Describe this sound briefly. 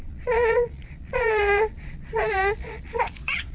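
Five-month-old baby crying and fussing in a series of short, high-pitched wails.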